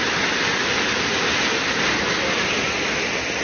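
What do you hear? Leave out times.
Small forest waterfall pouring into a rocky pool.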